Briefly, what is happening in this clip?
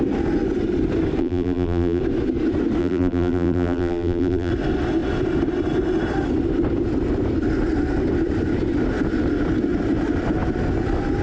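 Electric Crazy Cart riding steadily along a paved path: a constant rolling rumble from the small wheels on the pavement, with a faint wavering whine from the electric motor.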